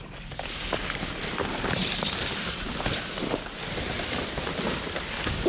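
Dry and green grass rustling and crackling as it is pushed through and parted by hand, with many small sharp snaps of dry stems.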